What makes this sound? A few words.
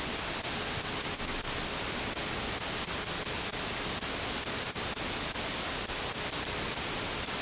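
knitting needles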